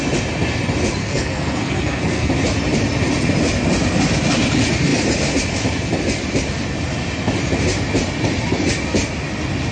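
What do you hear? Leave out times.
Express passenger train hauled by a WAP-7 electric locomotive, sounding its air horn.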